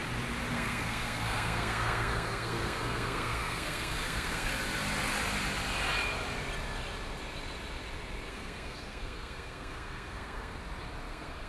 苓雅區福南里, Kaohsiung City - in front of the temple
In the square in front of the temple, Traffic Sound